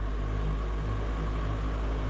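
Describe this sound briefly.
Motorcycle engine running steadily at a constant pace while riding through a tunnel, a continuous low rumble with no change in speed.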